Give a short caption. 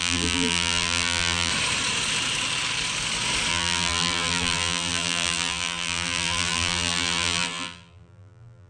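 Small 1.5-volt DC toy motor driving a toy helicopter's main rotor, a steady whirring buzz.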